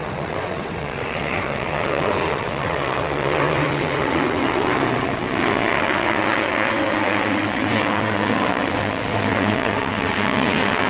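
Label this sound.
aircraft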